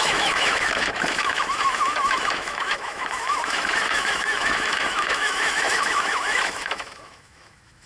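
Traxxas Stampede RC monster truck's electric motor whining, its pitch wavering up and down with the throttle, over the knocks and rustle of the truck driving through grass. It stops about six and a half seconds in.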